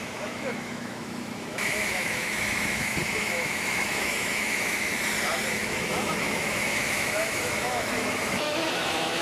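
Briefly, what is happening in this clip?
Outdoor street sound with people's voices in the background and a vehicle engine running, jumping at several sudden cuts.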